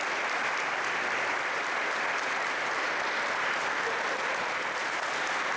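Steady applause from a small crowd of people clapping in a school gymnasium.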